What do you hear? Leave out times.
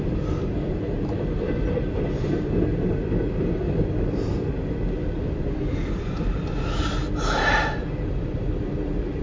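Empty CSX coal train's cars rolling past a grade crossing, heard from inside a car.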